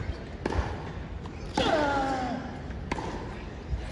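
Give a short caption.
A tennis rally.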